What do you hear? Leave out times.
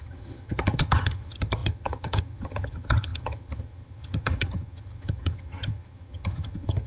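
Typing on a computer keyboard: irregular runs of keystrokes.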